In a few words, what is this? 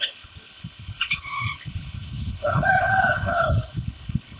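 rooster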